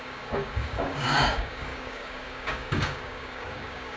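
A climber's hands and shoes on the holds of a steep wooden training board: a few dull knocks and scuffs, a short forceful breath about a second in, and two sharper knocks near the end as a hand slaps onto a higher hold.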